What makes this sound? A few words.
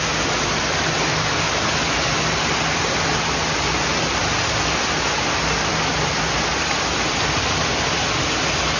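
background noise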